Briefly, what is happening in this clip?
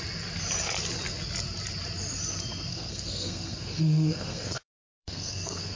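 Outdoor forest ambience: a steady high-pitched insect drone and a low hum, with scattered short chirping calls throughout.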